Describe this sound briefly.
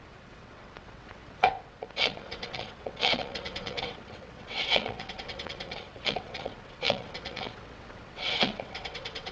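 A candlestick telephone's rotary dial clicks through several numbers in quick trains of clicks.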